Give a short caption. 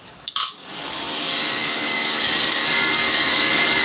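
Battery-powered electric blower fan on a miniature steam locomotive's chimney, used to draw the fire while raising steam.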